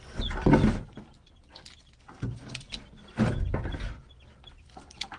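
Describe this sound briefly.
Young pullet chicks peeping in their boxes.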